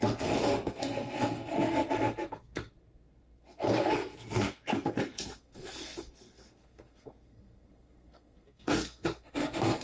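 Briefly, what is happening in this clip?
Sharp blade slicing along the taped seam of a cardboard box in two long scratchy strokes.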